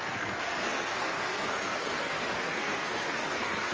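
Large audience applauding, loud and steady.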